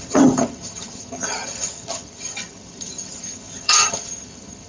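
Metal parts and tools handled on a workbench: a heavy knock about half a second in, then a sharp metallic clink with a brief ring near four seconds.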